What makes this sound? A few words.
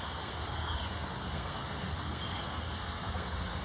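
wind, bird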